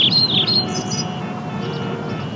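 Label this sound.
birds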